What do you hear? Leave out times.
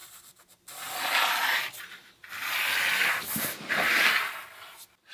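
Pencil scratching marks onto wooden boards along a thin wooden pattern, in a series of short scraping strokes with pauses between, and a few sharp clicks of small tools being set down.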